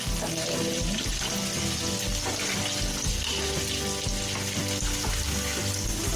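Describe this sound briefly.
Spice-marinated catfish pieces sizzling in hot oil in a wok.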